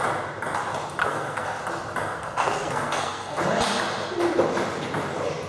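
Table tennis rally: the ball clicking off the bats and bouncing on the table in a quick, even series of sharp hits, about two a second.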